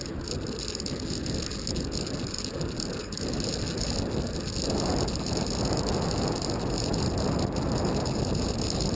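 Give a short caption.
Ride noise picked up by a bicycle-mounted camera: wind rushing over the microphone and tyres running on wet tarmac, with some rattle from the bike.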